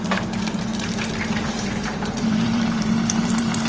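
Beer-battered seven-gill shark pieces deep-frying in a saucepan of oil: a steady sizzling hiss with small crackles, over a low steady hum.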